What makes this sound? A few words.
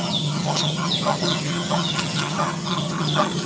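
chicken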